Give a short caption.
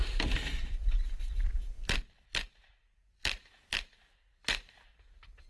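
A shot timer beeps briefly.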